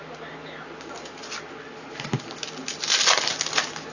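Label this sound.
foil wrapper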